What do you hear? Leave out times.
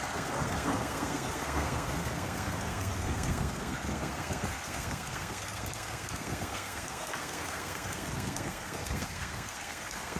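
Steady rain falling during a thunderstorm.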